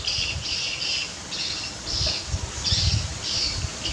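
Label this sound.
animal calls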